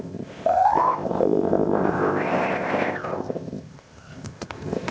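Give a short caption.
Skiing or snowboarding down through deep powder snow.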